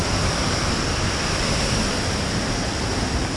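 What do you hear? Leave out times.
Waterfall and creek water rushing in a steady, loud hiss.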